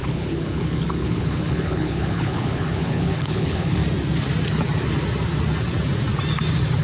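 Steady low rumble, with a few faint sharp clicks, one about halfway and one near the end.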